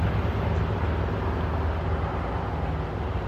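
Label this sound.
vehicle engine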